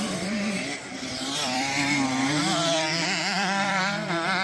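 Motocross bike engines revving hard on the throttle, their pitch shifting constantly; in the last couple of seconds the note wavers rapidly up and down.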